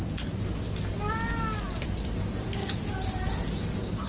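A cat meowing once, a drawn-out call that rises and falls in pitch, followed by a quick run of high chirps, about four a second, near the end.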